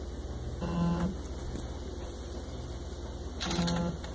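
Motor of an automated photogrammetry 3D-scanner rig making short buzzing moves, one about a second in and another near the end, with sharp clicks around the second, over a steady low hum.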